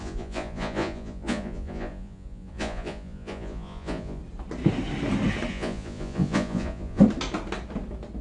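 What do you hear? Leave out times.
Irregular knocks, thumps and scrapes as a Royal Safari II portable typewriter in its carrying case is handled, set down on a table and its cover lifted off.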